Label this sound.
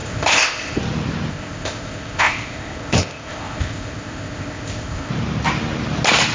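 baseball bat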